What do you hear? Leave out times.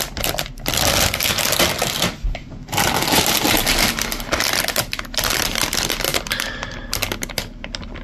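Clear plastic bags crinkling and rustling in irregular spells as bagged plastic model-kit runners are lifted out and handled.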